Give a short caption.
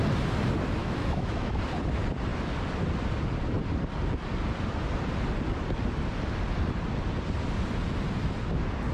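Steady roar of whitewater river rapids, with a few brief sharper splashes as waves break over the raft's pontoons.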